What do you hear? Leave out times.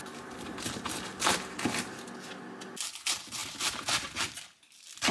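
Plastic bag crinkling as a cabbage is pulled out of it.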